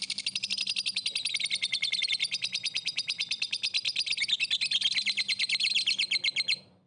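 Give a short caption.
Blue masked lovebird chattering.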